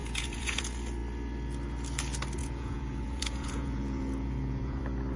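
Dry pampas grass stalks rustling and crackling in bunches of sharp clicks as they are pushed into a plastic wheeled yard-waste cart, over a steady low engine-like hum.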